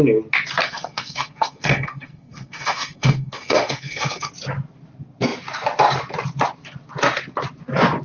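A hockey card box being opened by hand, its cardboard and foil-wrapped packs rustling and crinkling in quick, irregular bursts, with a short pause about four and a half seconds in.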